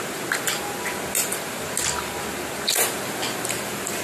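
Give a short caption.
Close-up chewing of firm, unripe mango slices.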